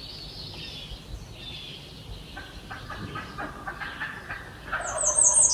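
Wild turkey gobbler gobbling: faint rattling gobbles a few seconds in, then a louder gobble of about a second near the end.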